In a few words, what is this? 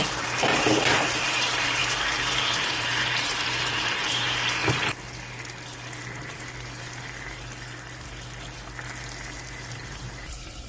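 frying food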